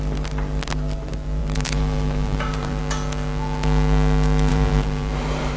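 Steady electrical mains hum, swelling for about a second around three and a half seconds in, with a few faint clicks.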